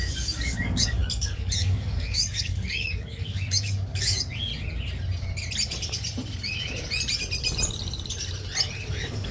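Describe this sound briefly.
A cageful of peach-faced lovebirds chattering together: many overlapping high chirps and squeaks, with scattered sharp clicks, over a low hum.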